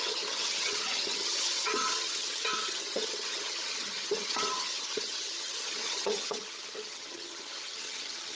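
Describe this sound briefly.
Sliced onions sizzling in hot oil in a pot, with scattered clinks of a spatula.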